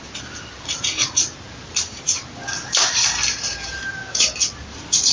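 Pencil tip gouging out the centre of a halved styrofoam ball: faint, irregular scratching and crackling of the foam, with a sharper scrape about two and a half seconds in.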